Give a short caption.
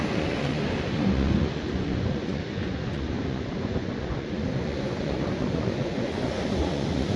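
Wind buffeting the microphone over the steady rush of ocean surf on a storm-swept beach.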